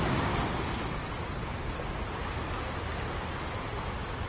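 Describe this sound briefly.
Sea surf washing onto the shore as a steady hiss.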